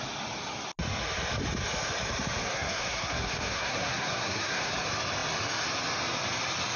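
Steady rushing background noise outdoors, with a brief cut-out about a second in, followed by several low bumps on the microphone.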